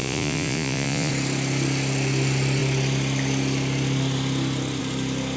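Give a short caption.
An engine running steadily with a low, unchanging hum.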